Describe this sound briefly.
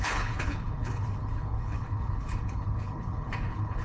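Steady low hum of shop background with scattered light clicks and knocks from tools and a hub bearing bolt being handled.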